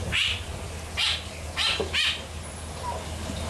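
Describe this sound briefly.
A rooster pecking at the ground, its beak giving short sharp taps at irregular intervals, some in quick runs of two or three, over a steady low hum.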